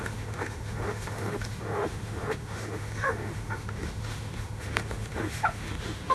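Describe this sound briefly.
Five-day-old Labrador Retriever puppies squeaking and whimpering as they jostle to nurse.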